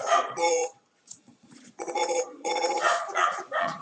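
A dialogue audio track being scrubbed frame by frame in Blender's timeline. It comes out as short, choppy vocal fragments with stuttering repeats, in two stretches with a pause between them.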